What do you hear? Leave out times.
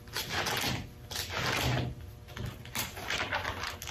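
Pages of a large Bible being leafed through by hand: a run of soft, irregular papery rustles.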